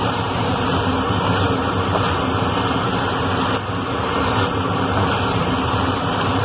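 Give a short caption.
Steady buzzing hiss from a squid-ink stir-fry of squid, chicken, cabbage and shirataki being cooked and stirred in a frying pan. A few sharp clicks from the wooden chopsticks knocking against the pan.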